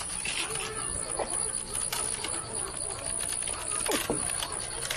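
Scattered metal clicks and taps of wrenches and pliers working the flare-nut fittings on an air conditioner's copper refrigerant pipes, with a sharper click about three and a half seconds in.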